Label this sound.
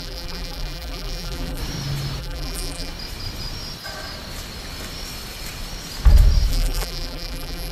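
lever press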